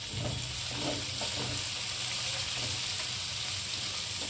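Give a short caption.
Grated cauliflower, onion and capsicum sizzling in hot ghee in a metal kadai while a perforated steel spoon stirs and scrapes through them.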